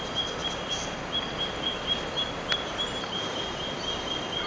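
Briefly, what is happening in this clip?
Australian bush birds calling.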